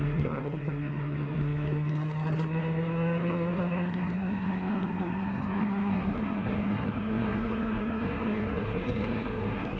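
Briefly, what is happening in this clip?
Yamaha XJ6 motorcycle's inline-four engine running at road speed, its note climbing slowly and evenly as the revs rise, over a steady rushing noise.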